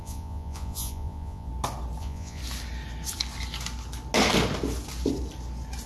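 Hand work on an outboard motor's parts: scattered light clicks, a sudden louder clatter of hard parts about four seconds in, and a smaller knock just after, over a steady low hum.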